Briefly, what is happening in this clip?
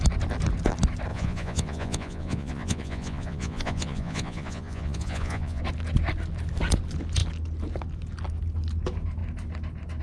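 Corgi panting close to the microphone.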